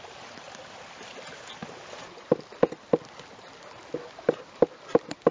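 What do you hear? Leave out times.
Cleaver chopping tomatoes on a wooden cutting board: irregular sharp knocks, several in quick runs, over a steady background hiss.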